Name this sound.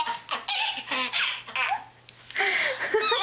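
toddler laughter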